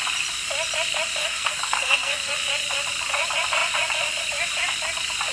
Frogs chirping, Insects called
Zoom H2n MS+XY
Puli Township, 水上巷28號, 7 June, 19:15